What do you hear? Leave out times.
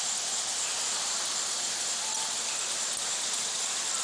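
Backyard chickens calling as they forage.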